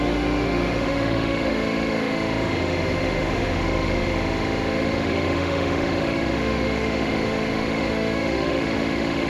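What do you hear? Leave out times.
Honda XRV750 Africa Twin's 750 cc V-twin engine running for a stationary noise test.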